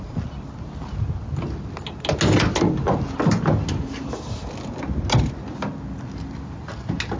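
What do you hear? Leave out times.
Clunks and knocks of a 1963 Chevrolet C10 panel truck's rear cargo door being handled and swung open.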